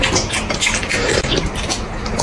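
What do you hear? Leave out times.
Close eating sounds: noodles slurped from a soup bowl and chewed.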